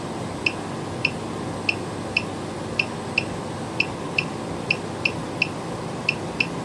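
Soft clicks of the signal generator's amplitude control knob being turned step by step, about two a second at uneven spacing, over a faint steady hiss.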